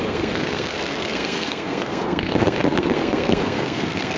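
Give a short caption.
Fireworks display.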